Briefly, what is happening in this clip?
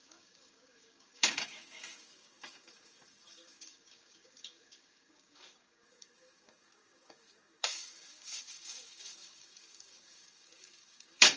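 Egg frying in a pan over a gas burner, with irregular scraping and stirring of a utensil against the pan.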